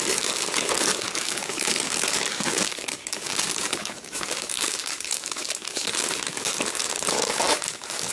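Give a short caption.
Clear plastic wrapping on a Panini trading-card multipack crinkling and crackling as it is handled and pulled open.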